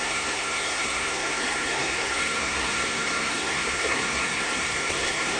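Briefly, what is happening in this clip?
TIG welding arc burning on 3 mm stainless steel sheet: a steady hiss with a thin, constant whine through it, while the filler rod is dabbed into the weld pool.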